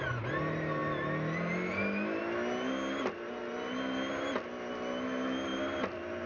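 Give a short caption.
BMW rally car engine heard from inside the cabin at stage pace. The revs climb with quick steps at the gear changes, fall away, and climb again several times, with a high whine rising and falling along with the revs.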